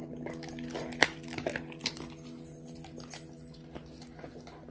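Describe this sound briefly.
Large dog chewing and crunching the last bits of a raw deer leg bone. There are scattered sharp cracks of bone.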